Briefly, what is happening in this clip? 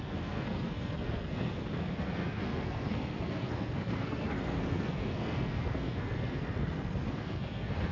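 Steady rush of wind buffeting a helmet-mounted camera's microphone on a moving motorbike, with engine and road noise underneath.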